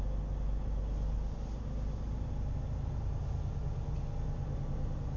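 Semi-truck's diesel engine running with a steady low drone, heard from inside the cab while the truck is driven.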